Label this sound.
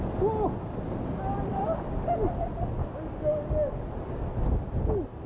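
waterfall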